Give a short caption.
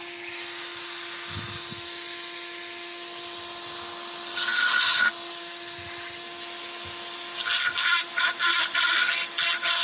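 Handheld rotary engraving tool with a ball burr, its small motor whining steadily while the burr grinds into wood.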